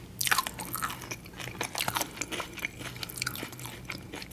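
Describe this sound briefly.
Close-miked eating of a fresh rice-paper spring roll with shrimp, pork and lettuce: biting and chewing in irregular bursts, with crunching and wet mouth sounds.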